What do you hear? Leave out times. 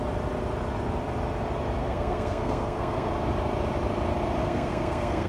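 Steady outdoor street noise with a low engine-like rumble, like distant road traffic.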